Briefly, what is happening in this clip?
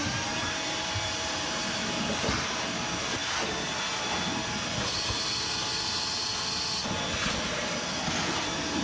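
Wet/dry shop vacuum switched on and running steadily with a motor whine, its hose sucking leftover water and dirt from the bottom of a hot tub.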